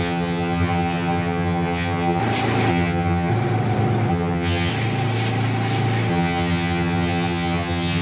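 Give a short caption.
Barracuda MFU 40-50 mobile foam unit's pump running steadily with a low hum and a steady whine, while the foam nozzle's hiss comes and goes several times as it is opened and closed on the car fire.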